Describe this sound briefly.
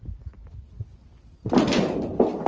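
Footsteps walking across a grass lawn.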